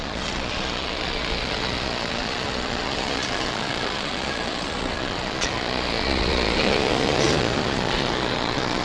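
Road traffic noise heard from a moving e-bike: a steady rush of tyres and nearby cars, louder for a couple of seconds from about five and a half seconds in as a vehicle's engine comes close.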